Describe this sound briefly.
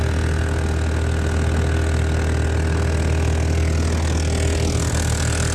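Harbor Freight Predator 459cc single-cylinder engine mounted on a jon boat's transom, running steadily under way with a constant low drone.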